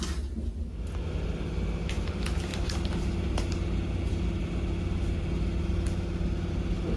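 A steady low hum with a few faint, sharp clicks scattered through it: light handling noise.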